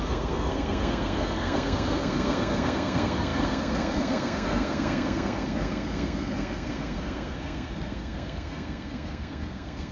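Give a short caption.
CSX freight train rolling across a stone viaduct overhead.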